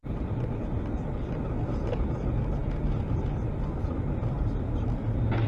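Car driving, heard from inside the cabin through a dashcam's microphone: a steady low engine and road rumble, with a brief tap about five and a half seconds in.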